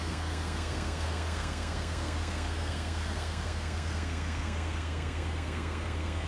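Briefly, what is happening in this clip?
Harbour ferry's engine running with a steady low hum, under the rush of the propeller wash churning the wake at the stern.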